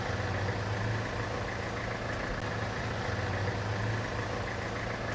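Steady mechanical hum of an idling vehicle or machine, with a constant high whine over it.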